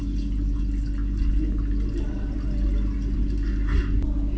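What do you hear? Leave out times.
Pool water heard from under the surface: a steady low rumble and hum, muffled, with faint splashing and bubbling from dogs paddling at the surface.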